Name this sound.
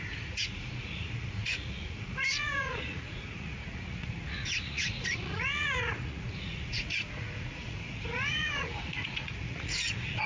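cat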